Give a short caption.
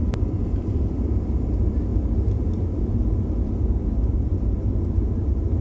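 Jet airliner moving on the ground, heard from inside the cabin: a steady, loud low rumble of engines and rolling noise, with a few faint ticks.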